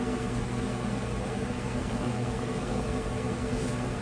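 Steady hum and fan whir of running commercial kitchen equipment, with a low buzzing tone over an even hiss.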